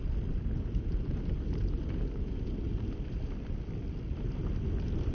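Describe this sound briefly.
Steady wind rush buffeting the microphone of a camera on a moving mountain bike, with the low rumble of the ride over a dirt singletrack.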